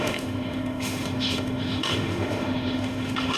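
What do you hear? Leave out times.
Chopped vegetable pieces dropped by hand into a cooking pot, landing in scattered knocks and clatters.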